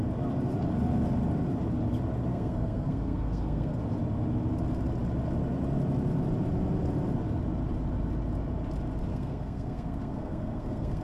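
Mercedes-Benz O 530 G Citaro G articulated bus engine and ZF gearbox running under way, the engine note rising, holding and falling over several seconds, with a change about seven and a half seconds in.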